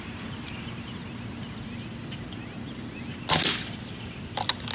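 Airsoft sniper rifle firing a single shot, a sharp crack about three and a half seconds in, followed near the end by a few quieter quick clicks.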